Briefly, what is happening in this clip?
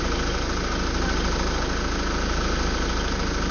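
The diesel engine of an Alexander Dennis Dart single-deck bus idling with the bus at a standstill, heard from inside the passenger saloon as a steady deep drone with a rattling hum.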